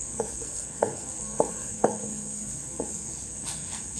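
Marker pen writing on a whiteboard: a few faint, short taps and scratches as letters are drawn, over a steady high-pitched hiss.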